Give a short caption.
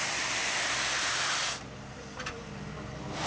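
Excavator-mounted push broom's bristles dragging across a dusty yard: a loud scraping hiss in two sweeps.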